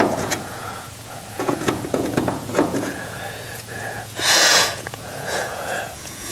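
Mostly near silence, with faint light taps and scrapes of a felt-tip marker on aluminum sheet. A short, sharp sniff about four and a half seconds in is the loudest sound.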